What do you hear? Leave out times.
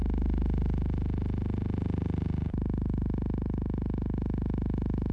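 Steady low hum with many overtones: noise on the old newsreel's soundtrack rather than any sound of the scene.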